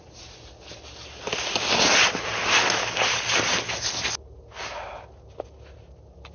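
Rustling and crunching of someone moving through dry leaves and brush. It grows loudest in the middle and stops abruptly about four seconds in, leaving faint scattered clicks.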